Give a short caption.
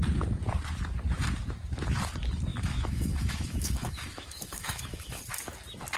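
Footsteps walking on a sandy dirt track through low plants, as irregular soft strokes.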